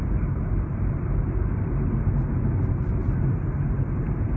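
Steady road and tyre noise inside a moving car's cabin at highway speed, deep in tone and even throughout.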